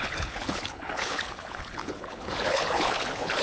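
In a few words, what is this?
water splashing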